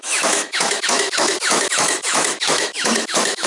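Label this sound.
nail gun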